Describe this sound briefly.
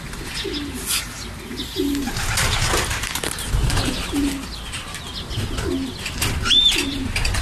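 Homing pigeons' wings flapping now and then, with low soft pigeon cooing repeating through it.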